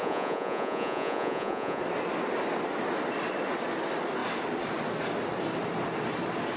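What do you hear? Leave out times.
New York City subway train running through the station, a loud, steady rumble of steel wheels on rail.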